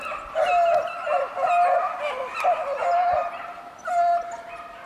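A pack of beagles giving tongue as they run a hare's scent line. Several hounds' voices overlap, mixing drawn-out bays with shorter barks.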